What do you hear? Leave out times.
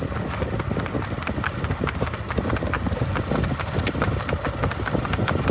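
Kathiyawadi horse's hooves clip-clopping in a steady, even run of hoofbeats while it is being ridden.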